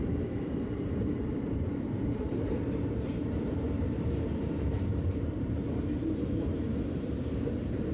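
New York City subway train on the L line running along the track, heard from inside the car: a steady, loud rumble of wheels and running gear, with a faint high whine in the second half.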